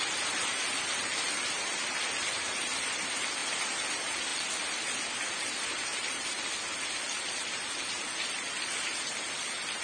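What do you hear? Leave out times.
Heavy rain pouring down and splashing on wet ground and puddles.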